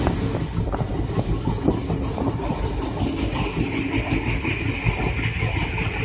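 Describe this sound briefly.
Train running along the track, heard from the open end of a carriage above the coupling: a steady rumble and rattle of wheels on rail.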